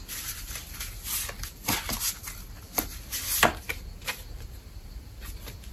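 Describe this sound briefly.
A deck of Yu-Gi-Oh cards being shuffled by hand: faint, irregular soft clicks and rustles of cards sliding against one another.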